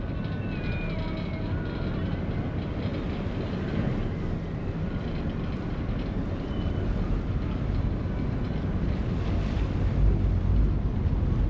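Harbour ferry under way, heard from the open deck: a steady low rumble of engine and water, with wind buffeting the microphone, strongest in a gust about ten seconds in.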